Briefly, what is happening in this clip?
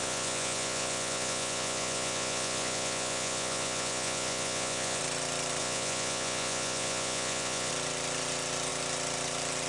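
Small petrol engine of a water pump running steadily at one constant speed.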